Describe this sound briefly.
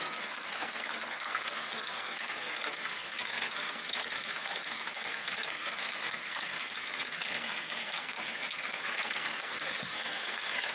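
Graupel, small ice pellets, falling steadily in a dense, even patter of fine ticks on the ground and surrounding surfaces.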